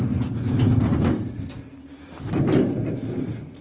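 Indistinct voices talking, with a few light knocks.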